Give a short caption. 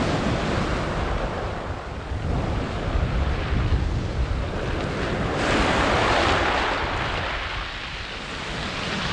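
Sea waves breaking on a shingle beach, the surf rushing up and draining back over the pebbles.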